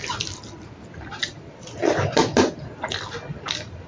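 Close-up eating sounds: rice and soybean curry mixed by hand on a steel plate and eaten, with soft wet squishes, chewing and small mouth clicks. Two sharper clicks come close together about two and a half seconds in.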